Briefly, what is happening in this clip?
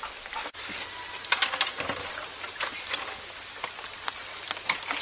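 Irregular clicks and knocks of bamboo and dry firewood being handled and laid on a small wood fire, with the fire crackling.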